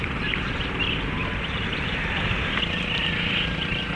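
Steady outdoor background noise, with wind rumbling low on the microphone and a few faint, short chirps.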